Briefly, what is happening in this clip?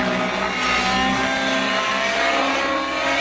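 Miniature Aircraft Stratus RC helicopter in 3D flight: its smoking glow engine and rotor blades give a steady, loud whine whose pitch keeps sliding up and down as the helicopter manoeuvres.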